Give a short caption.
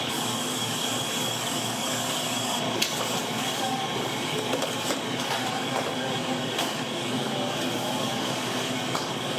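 Bakery machinery running steadily with a continuous clattering rattle and a thin high whine above it.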